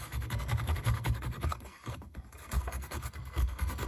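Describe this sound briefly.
Hand sanding: sandpaper rubbed quickly back and forth over a plastic part to rough up its gluing surface.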